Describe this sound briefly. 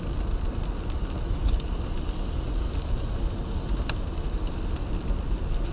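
Steady engine and tyre noise from inside a car driving on a wet road in the rain, with rain on the windscreen.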